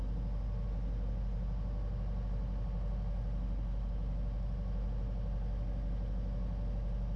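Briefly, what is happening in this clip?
Case 1390 tractor's diesel engine running at steady revs, heard from inside the cab, driving an Alfa Laval slurry pump while a slurry tanker fills.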